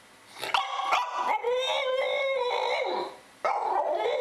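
A young French bulldog 'talking': two long, wavering, howl-like vocal grumbles, the first starting about half a second in, the second after a short break. It is a protesting, complaining vocalisation.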